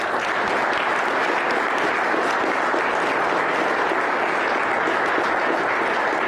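Audience applauding: a dense, steady round of clapping that starts a fraction of half a second in, louder than the talk around it.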